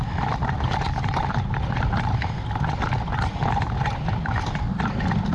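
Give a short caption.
Bicycle riding noise: a dense, irregular run of clicks and rattles over a steady low rumble.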